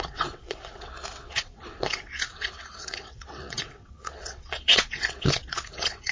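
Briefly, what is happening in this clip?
A child biting and chewing candied macarons coated in hard sugar glass (macaron tanghulu): many quick, sharp crunches as the candy shell cracks between the teeth.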